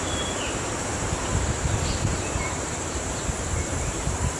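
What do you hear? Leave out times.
Wild tropical forest-edge ambience: insects drone steadily at a high pitch.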